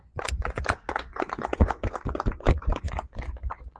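Applause: a group of people clapping by hand, a dense irregular patter of claps that thins out near the end.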